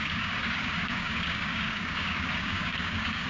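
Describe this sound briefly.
ROPA Maus 5 sugar beet cleaner-loader working steadily: a low diesel engine drone under a continuous rattle of beets tumbling through the cleaning rollers and up the conveyor into the truck, dotted with many small knocks.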